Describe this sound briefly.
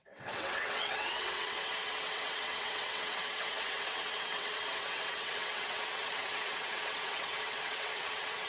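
Sliding mitre saw starting up and running steadily as its blade crosscuts a 4x3 softwood timber.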